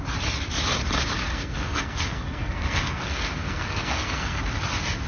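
Paper towel rustling in the hands as a small metal safe-lock part is rubbed clean in it, a quick irregular run of soft rustles.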